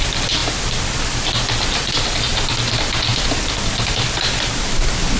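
Typing on a computer keyboard: a run of irregular keystroke clicks, several a second, as a short phrase is typed out.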